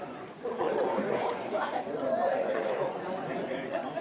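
Several spectators' voices talking at once, an indistinct babble of chatter.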